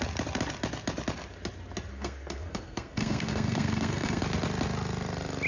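Paintball markers firing in rapid strings of sharp pops, several shots a second. About three seconds in, a low steady hum joins, and near the end a single high steady tone sounds for about a second.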